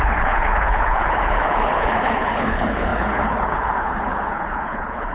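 Car's road and tyre noise with a low rumble, fading steadily as the car slows to a stop at an intersection.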